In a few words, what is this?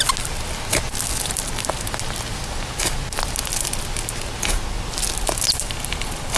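slime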